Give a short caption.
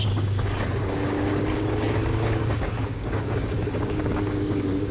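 Motorcycle engine running under way, its pitch rising and falling in steps with throttle and gear changes, over a steady rush of wind and road noise.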